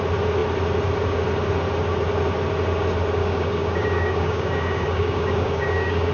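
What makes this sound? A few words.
combine harvester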